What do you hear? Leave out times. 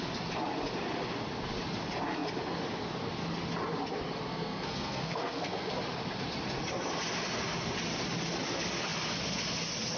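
Automatic sheet-metal slitting machine running: its sheet feeder, conveyor and rotary carbide slitter cutters make a steady mechanical clatter with faint regular clicks.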